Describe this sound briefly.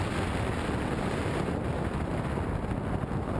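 Wind buffeting the camera microphone of a BMW F 800 GS motorcycle riding down a dirt and gravel road, with the bike's 798 cc parallel-twin engine running underneath. A loud, steady rush with no pauses.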